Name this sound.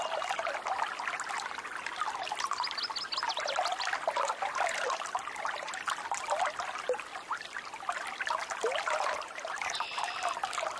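water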